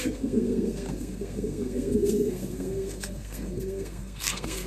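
Pigeons cooing in a barn: short, low coos repeated about every half second, with faint clicks between them.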